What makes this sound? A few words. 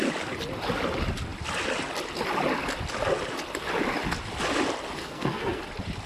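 kayak paddle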